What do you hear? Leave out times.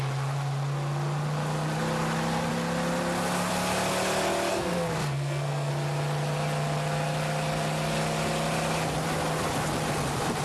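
Race-modified full-size pickup truck's engine running hard around a race track.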